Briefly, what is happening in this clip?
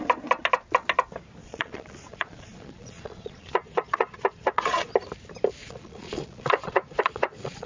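Kitchen knives slicing button mushrooms on wooden cutting boards: a long run of sharp, irregular knocks from several knives at once.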